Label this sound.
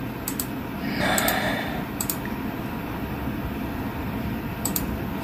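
computer mouse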